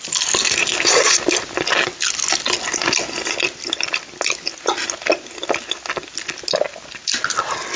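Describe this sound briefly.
Close-miked eating of sauced chicken wings: wet chewing and smacking in irregular clusters as meat is pulled off the bone.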